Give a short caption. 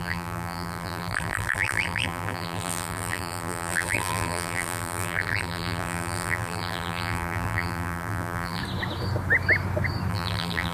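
Ten-day-old goslings peeping.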